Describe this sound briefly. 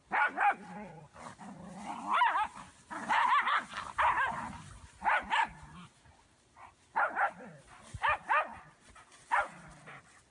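A dog barking in short, sharp bursts.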